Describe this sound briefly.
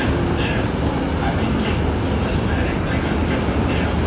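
Steady background rumble and hiss with a constant high-pitched whine, unchanging throughout.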